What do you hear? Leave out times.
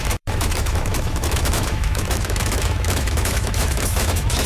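Dense, continuous automatic weapons fire: rapid overlapping shots from assault rifles and machine guns at close range.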